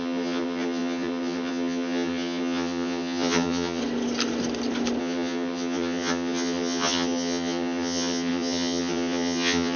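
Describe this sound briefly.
Quick hand strokes rubbing or sanding on a surface, in runs with pauses between them, over a steady low hum.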